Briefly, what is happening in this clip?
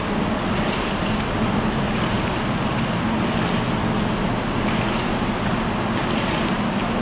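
Indoor pool ambience: a steady watery hiss over a low, even hum, with faint splashes from a swimmer's freestyle arm strokes and kicks.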